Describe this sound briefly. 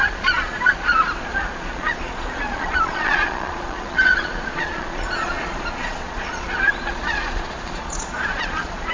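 Geese honking.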